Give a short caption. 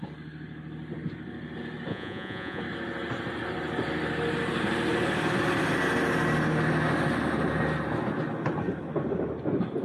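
TransPennine Express Class 185 diesel multiple unit approaching and passing close by.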